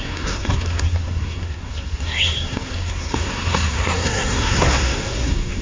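Wind rumbling on the microphone while the electric motor and propeller of a Skyartec Cessna 182 RC plane whine overhead as it passes close by, the whine dropping slightly in pitch near the end. A bird chirps once briefly midway.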